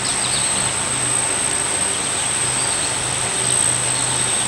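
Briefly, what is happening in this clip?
Summer garden ambience.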